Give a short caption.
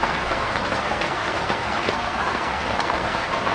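Steady rain falling in an even hiss.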